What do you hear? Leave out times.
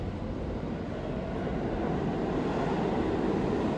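R46 subway train running on the rails, its rumble growing steadily louder.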